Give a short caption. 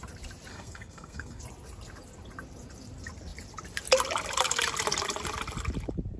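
A plastic water bottle being filled by dunking it in a water trough: water splashing and gurgling as the bottle fills.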